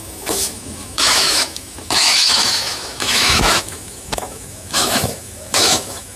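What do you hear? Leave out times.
Metal spatula scraping and folding thick mashed banana paste against the side of a large metal kadai.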